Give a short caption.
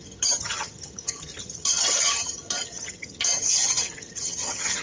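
Hands mixing and kneading raw chicken pieces in a thick spice-paste marinade in a steel pot.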